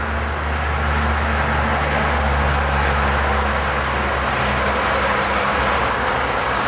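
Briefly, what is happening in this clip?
Outdoor ambience: a steady rushing background noise with a low rumble and a few faint bird chirps.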